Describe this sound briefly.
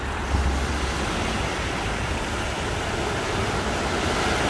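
Small surf lapping on a sandy beach.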